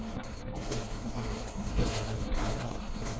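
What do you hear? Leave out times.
Irisbus Crossway LE 12M city bus running, heard from inside the driver's cab: steady engine and road noise with irregular rattles and knocks from the body.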